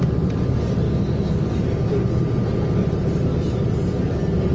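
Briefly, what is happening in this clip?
Steady low rumble of a city bus in motion, heard from inside the cabin: engine and road noise with a faint steady whine above it.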